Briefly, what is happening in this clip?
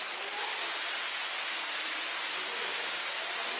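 Steady rushing noise in the enclosure, with faint, indistinct voices of people in the background.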